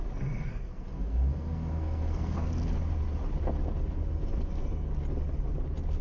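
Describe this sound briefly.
Jeep engine and drivetrain running at low speed on a rough dirt trail, a steady low rumble that swells and eases with the throttle, with occasional knocks as it rides over bumps, heard from inside the cab.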